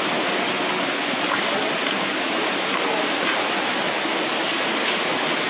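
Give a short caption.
Steady outdoor hiss with a few short, sharp clicks scattered through it.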